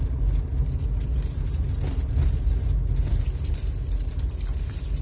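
Car's engine and tyre noise heard from inside the cabin while driving, a steady low rumble.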